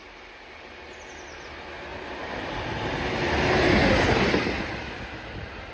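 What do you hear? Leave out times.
West Coast Railways Class 37 diesel locomotive, with its English Electric engine, approaching and passing at speed.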